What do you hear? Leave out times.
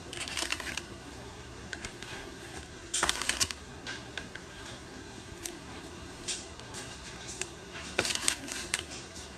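Light clicks and scratches of fingers and fingernails picking at a small cardboard box, over a paper mailer.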